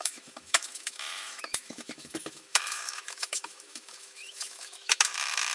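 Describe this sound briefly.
Staple gun snapping staples through canvas into a wooden stretcher frame, one shot at a time at irregular intervals, with canvas handling and footsteps between shots.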